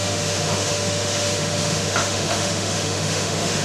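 Ground meat and onions sizzling in a non-stick frying pan while being stirred with a wooden spatula, with a few light taps and scrapes of the spatula against the pan.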